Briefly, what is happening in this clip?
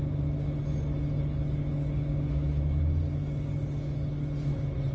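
Inside a moving MAN NL293 Lion's City city bus.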